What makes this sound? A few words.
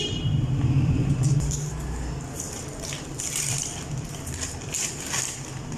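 plastic bag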